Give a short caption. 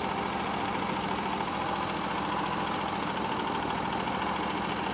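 Sawmill's 23 HP Briggs & Stratton gasoline engine running steadily.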